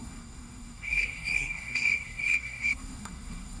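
Cricket chirping: a high trill pulsing a few times a second, starting about a second in and cutting off suddenly after about two seconds. A faint low hum runs beneath it.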